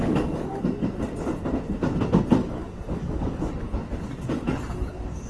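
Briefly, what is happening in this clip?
Shin-Keisei 8800-series electric train running, heard from inside the driver's cab, its wheels clacking over the points and rail joints.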